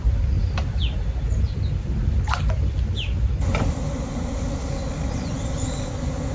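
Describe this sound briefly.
Outdoor ambience by a creek: short, scattered bird chirps over a low steady rumble.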